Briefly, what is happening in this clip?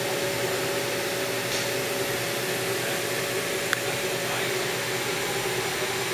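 Steady hum of machine-shop machinery, CNC machining centres running.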